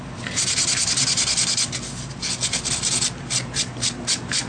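A pink nail buffer block rubbed back and forth over a cured gel nail, giving a light buff to smooth the surface before the top coat. The scratchy rubbing runs on for about a second, then breaks into short quick strokes, about five a second.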